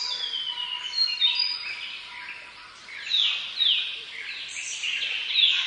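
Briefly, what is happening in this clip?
Several songbirds chirping and singing together.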